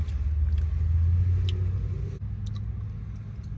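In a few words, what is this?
car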